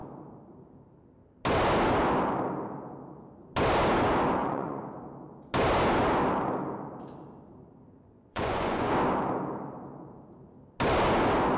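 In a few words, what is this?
pistol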